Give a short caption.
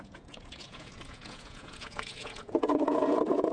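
Countertop blender motor running in short bursts, blending chopped onion with liquid.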